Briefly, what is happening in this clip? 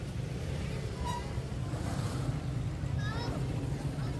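Busy street-market ambience: a steady low rumble of motorbike traffic, with people talking.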